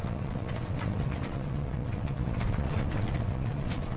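Livestock trailer on the move: a steady low road rumble with scattered light rattles and knocks.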